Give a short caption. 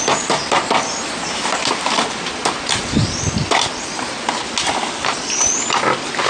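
Black plastic cabinet of a portable CD/AM-FM radio being handled and pried at by hand: a rapid, irregular run of sharp plastic clicks and knocks with scraping and a few short squeaks.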